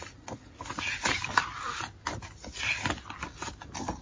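Paper rustling and flapping as the pages of a wall calendar are turned over, with a few brief sharp rustles.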